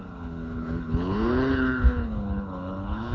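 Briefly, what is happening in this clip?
Single-cylinder two-stroke gasoline engine and propeller of an RC model airplane in flight, running at a steady pitch.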